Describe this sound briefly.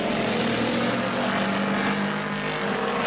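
A field of hobby-class pickup race trucks running together around the track, many engine notes overlapping and rising and falling as the trucks lap.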